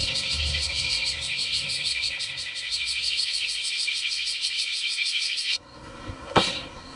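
Cicada singing: a loud, high, fast and even pulsing buzz that cuts off abruptly about five and a half seconds in. A single sharp thump follows near the end.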